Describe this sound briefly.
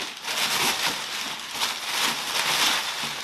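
Crumpled kraft packing paper crinkling and rustling as handfuls of it are pulled out of a cardboard shipping box.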